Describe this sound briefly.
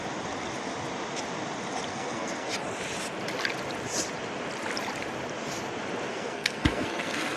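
Fast-flowing river rushing steadily, with a few sharp clicks and knocks scattered through.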